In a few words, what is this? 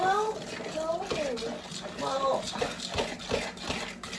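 child voice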